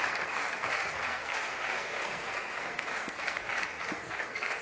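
Arena crowd applauding after a table tennis rally, easing off toward the end.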